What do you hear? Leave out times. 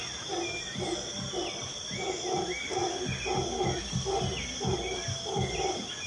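Low, rapidly pulsing calls of a wild animal in two bouts.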